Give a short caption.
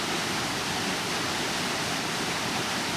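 Mountain waterfall pouring into a rocky pool: a steady, even rush of falling water.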